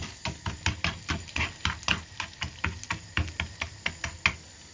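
Wooden spatula knocking repeatedly against a metal frying pan, beating Skittles in bubbling butter and sugar. The knocks come about four a second, irregularly, and stop about four seconds in.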